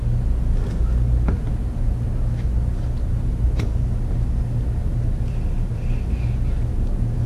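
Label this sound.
rumble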